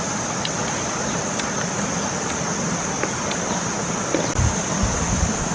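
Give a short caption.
Steady high-pitched insect chorus, a constant shrill drone.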